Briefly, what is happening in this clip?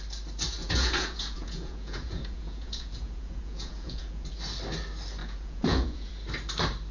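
Things being handled and moved about in the top of a wooden wardrobe.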